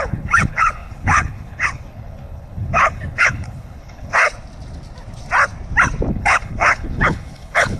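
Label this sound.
dog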